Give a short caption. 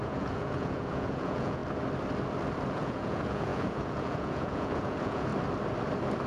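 A motorboat running steadily under way over choppy water. The engine gives a steady hum beneath a constant rush of water and wind noise.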